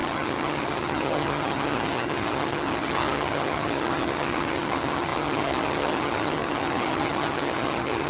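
Heavy rain pouring steadily: a dense, even hiss that does not let up.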